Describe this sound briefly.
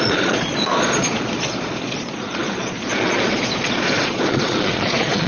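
Outdoor park ambience.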